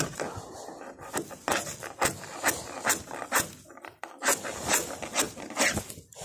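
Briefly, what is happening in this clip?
Steel chisel scraping and chipping old fiberglass off a boat deck.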